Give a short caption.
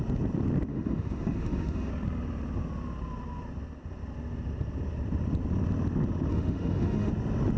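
Motorcycle riding along at low speed, its engine running under heavy wind buffeting on the bike-mounted microphone.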